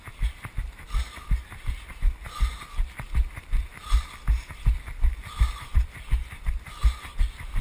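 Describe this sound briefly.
A runner's own footfalls jolting a body-worn action camera.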